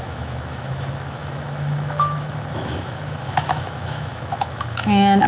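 A few light clicks and taps of plastic cups and paint bottles being handled and set down on a work table, over a steady low hum. A woman starts speaking near the end.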